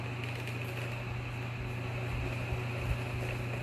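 Steady low hum of background room noise, with a faint tap about three seconds in.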